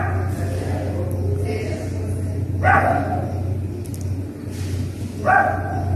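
A dog barking three times, single barks about three seconds apart, over a steady low hum.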